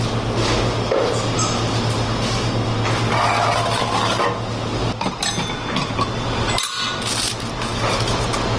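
Scattered metallic clinks and knocks of kitchen equipment being handled: an aluminium sheet tray and the steel parts of a hand-operated burger patty press. A steady fan hum runs underneath.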